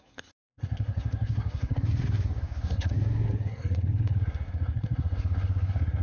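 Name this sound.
UTV engine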